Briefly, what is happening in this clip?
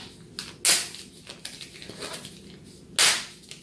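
Plastic wrapper and netting on a whole raw turkey crinkling and tearing as they are cut open with a knife and peeled off, in irregular crackles. Two sharp knocks stand out in the later part.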